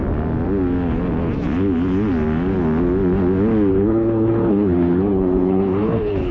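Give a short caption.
Motocross dirt bike engine heard from on the bike, under hard throttle. Its pitch rises and falls over and over as the rider opens and rolls off the throttle around the track.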